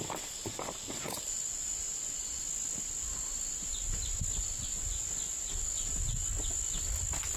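Insects droning steadily in the forest, one continuous high-pitched note. A few sharp clicks and knocks come in the first second and a half, and a low rumble runs through the second half.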